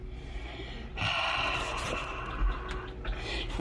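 A woman's long breathy sigh, starting suddenly about a second in and fading away over about two seconds.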